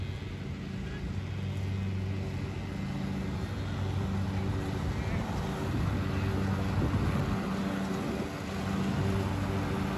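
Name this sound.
lawn mower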